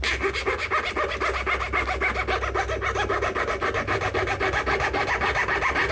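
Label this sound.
file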